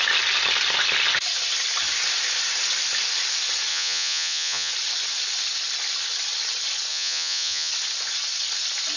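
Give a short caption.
Fish pieces sizzling steadily as they fry in hot oil in a frying pan.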